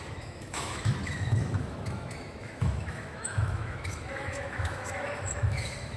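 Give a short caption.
Badminton rally: several sharp racket strikes on the shuttlecock, short squeaks of shoes on the court mat, and thudding footfalls as the players move.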